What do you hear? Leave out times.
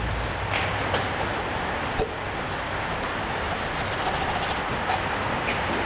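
Moulding sand being sieved and poured into a wooden moulding flask: a steady hiss of falling sand with scattered light clicks and taps from the sieve and scoop.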